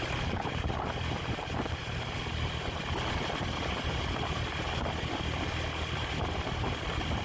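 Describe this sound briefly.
Honda Tiger's single-cylinder engine running steadily while the motorcycle rides along, with a steady rush of wind and road noise on the microphone.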